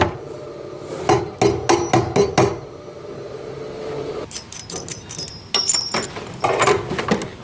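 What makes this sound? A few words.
hammer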